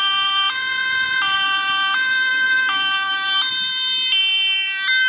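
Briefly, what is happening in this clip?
Two-tone sirens of Dutch emergency vehicles (fire brigade and ambulance) answering an urgent call, alternating between two notes, heard from several vehicles in turn.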